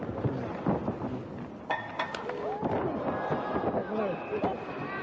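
Match audio from a pro wrestling bout: repeated sharp slaps and thuds of bodies hitting the ring, with voices shouting over them.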